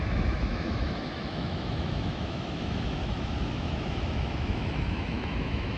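Wind buffeting the microphone over the steady rush of a large waterfall pouring into its canyon plunge pool.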